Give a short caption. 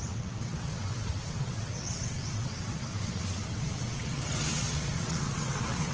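Wind buffeting the microphone: a steady low rumble over an even outdoor hiss, with no distinct events.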